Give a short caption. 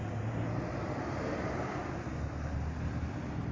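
Road traffic: car engines running and vehicles going by.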